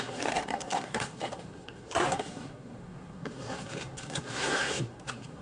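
Cardboard and paper packaging being handled on a table: light taps and rustles, a sharp knock about two seconds in and another near the end, and a longer sliding rustle around four to five seconds in.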